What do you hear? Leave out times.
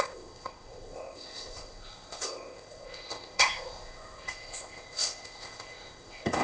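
A wire-mesh spider skimmer clinking and scraping against a metal kadhai as fried banana chips are scooped out of hot oil, in irregular clinks, over a faint sizzle of the oil.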